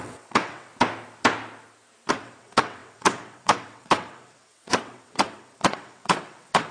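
Hammer blows on a hand-held stamp, marking the lettering into blocks of Marseille soap. Sharp strikes come about two a second, in runs of four or five with short pauses between, and each rings briefly.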